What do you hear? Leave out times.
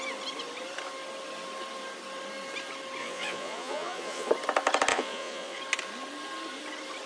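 Sharp shots of a pneumatic roofing nailer fastening asphalt shingles.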